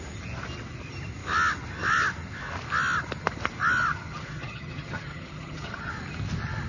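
A crow cawing four times in quick succession, followed by a few fainter caws. Two sharp clicks come just before the last loud caw.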